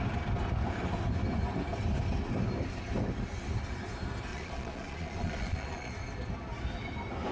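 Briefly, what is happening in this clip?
Passenger train moving slowly round a curve over pointwork: steel wheels squealing against the rails and clicking over rail joints, fading as the train draws away.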